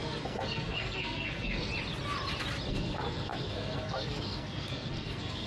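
A knife cutting through a raw calabash (bottle gourd), with a few short crisp cuts. In the background a bird gives a quick run of about six short high chirps about half a second in.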